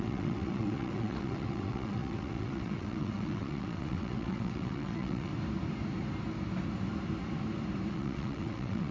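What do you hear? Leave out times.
Cabin noise of a Boeing 777-300ER taxiing, heard from inside the cabin: its GE90-115B turbofan engines running steadily at low power, a constant low rumble with a steady hum.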